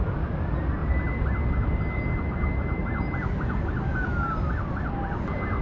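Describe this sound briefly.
Emergency vehicle siren, a fire engine's, sounding a slow wail from the street below.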